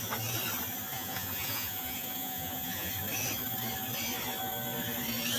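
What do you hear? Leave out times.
WPL D12 RC pickup truck's small brushed electric motor and gearbox running as it drives over dirt and leaves with a load of wood.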